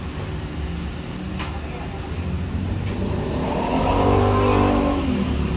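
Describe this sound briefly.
A motor vehicle engine revs or passes.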